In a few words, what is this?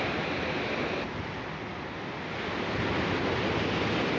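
waves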